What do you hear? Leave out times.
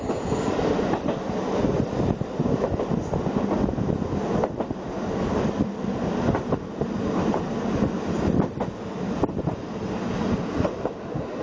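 KiHa 40 diesel railcar running along the line, heard from inside the passenger cabin: a steady rumble of wheels and engine with irregular clicks over the rail joints.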